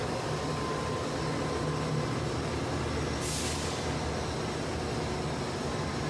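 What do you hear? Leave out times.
Plastic extrusion line running: a steady machine din from its drives and gearbox.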